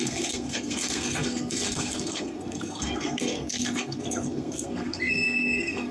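Close-miked eating: a burger being chewed and its paper wrapper crinkling, over a faint steady hum. Near the end come two short high whistling tones, the second a little lower.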